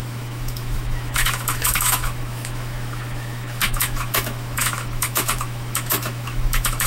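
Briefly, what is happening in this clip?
Typing on a computer keyboard.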